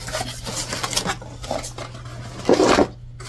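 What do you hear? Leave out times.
A cardboard shipping box and the packaged items in it being handled: irregular rustling and light knocks and scrapes of cardboard.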